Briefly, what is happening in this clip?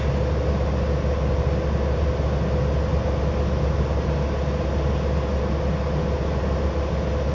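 New Flyer XD60 articulated diesel bus running, heard from inside the passenger cabin: a steady low drone with a constant mid-pitched hum.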